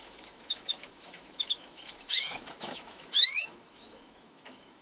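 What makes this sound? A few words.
finch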